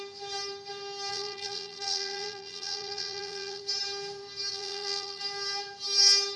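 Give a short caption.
Homemade belt-driven wood lathe running with a steady high whine.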